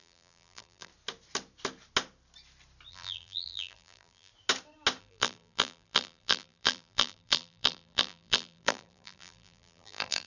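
Sharp wooden taps as a bamboo peg is knocked into a rattan lashing on a bamboo joint. There are a few quick taps about half a second in, then a steady run of about a dozen taps, roughly three a second.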